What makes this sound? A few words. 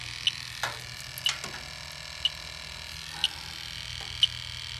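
leak detector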